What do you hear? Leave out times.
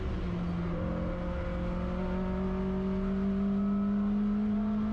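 TVR Vixen race car's engine under full racing load, heard from inside the cockpit.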